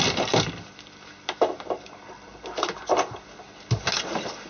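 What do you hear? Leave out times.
Irregular clicks, knocks and rustling as a power cable is plugged into the back of a Tektronix 2445A oscilloscope.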